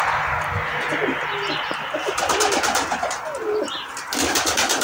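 Domestic pigeons cooing faintly: several short, low coos that bend up and down in pitch. A quick run of sharp clicks comes near the end.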